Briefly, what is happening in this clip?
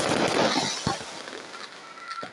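Aerial fireworks going off.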